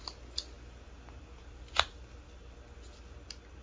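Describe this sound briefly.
Carving knife paring thin cuts into a wooden doll blank.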